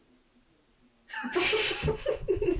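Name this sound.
printer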